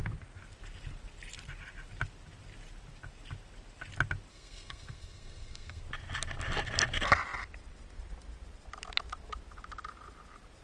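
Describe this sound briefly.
Footsteps through soil, wet grass and shallow water heard from very close: thuds, scrapes and sharp clicks.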